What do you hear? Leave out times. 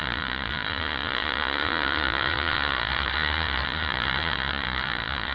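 KTM 520 EXC supermoto's four-stroke single-cylinder engine running steadily under way, recorded onboard the bike.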